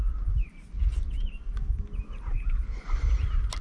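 Small birds chirping in short curved notes over a low, uneven rumble on the microphone, with one sharp click near the end.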